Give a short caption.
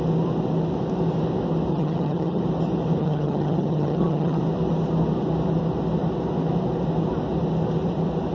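Steady cabin noise of an Airbus A320 taxiing, heard from a window seat: the engines running at taxi power give an even drone with a low hum, unchanging throughout.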